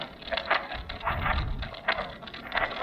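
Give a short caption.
Spirit box sweeping through radio stations.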